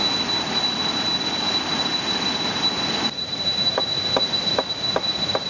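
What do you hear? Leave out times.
Rushing stream water, a steady wash of noise.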